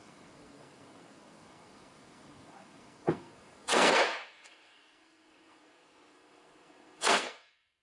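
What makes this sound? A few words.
rifle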